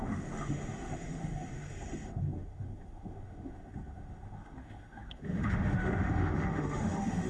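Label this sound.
scuba bubbles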